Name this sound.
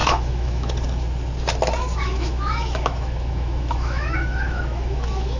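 containers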